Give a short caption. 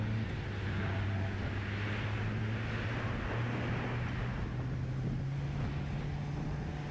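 Motorcycle engine running and revving.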